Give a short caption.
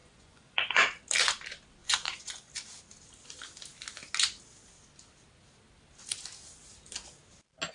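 Slime being squeezed out of a plastic piping bag, with irregular soft crackles and squishes in two clusters.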